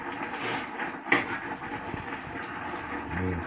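Pot of ramen noodles and diced tomatoes simmering on the stove with a faint boiling, sizzling sound, and a single sharp click about a second in.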